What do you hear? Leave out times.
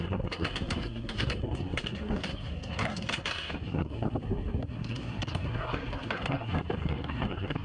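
Wind buffeting the microphone over a boat's engine running steadily at sea.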